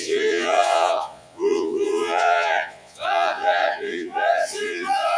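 A crowd of marchers chanting a protest slogan in unison, shouted in three loud rhythmic phrases with short breaks between them.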